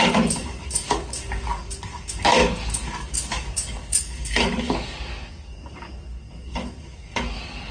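A spoon clinking and scraping against a glass bowl as chopped carrot, onion and cucumber salad is mixed: a quick run of clicks and taps for about five seconds, then only a few scattered ticks.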